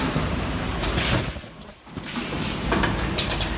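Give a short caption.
Webbing cutting and welding machine running: a steady mechanical din broken by repeated sharp clacks at an irregular pace.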